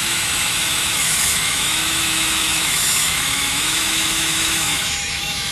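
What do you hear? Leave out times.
Huina RC excavator's small electric motors whining as the boom, arm and bucket move. The pitch steps and glides up and down with each movement, and the sound changes abruptly a few times.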